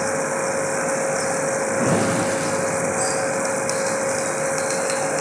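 Sugar syrup boiling in an iron kadhai on a gas burner: a steady bubbling hiss with a few faint ticks, over a steady low hum tone.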